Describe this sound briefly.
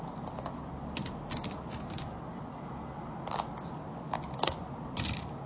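Cured resin domino tiles clicking and clacking against one another and the tabletop as they are popped out of a flexible silicone mould and dropped onto a pile.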